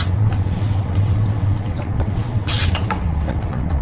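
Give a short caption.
Hands working small rubber vacuum hoses and their fittings on a turbocharged engine: scattered light clicks, rubs and scrapes at an uneven pace, over a steady low hum.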